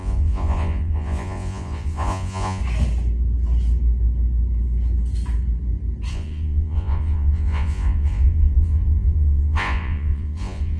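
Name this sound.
paint roller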